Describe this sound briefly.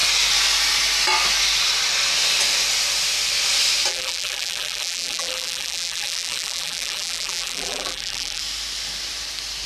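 Sizzling in a kadai.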